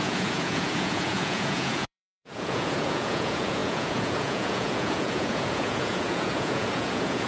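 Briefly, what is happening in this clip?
Rushing water of a rocky river cascading over boulders, a steady full rush.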